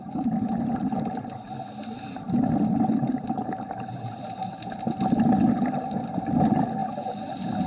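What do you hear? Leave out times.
Underwater sound picked up through a camera housing.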